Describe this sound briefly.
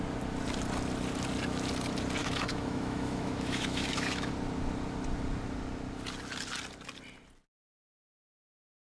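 Hand trowel scraping and spreading wet sand-clay plaster over a compressed earth brick wall in irregular strokes, over a steady hum.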